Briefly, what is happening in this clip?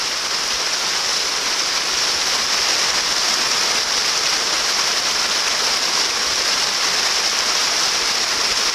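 Shallow river riffle: fast water rushing steadily over rocks.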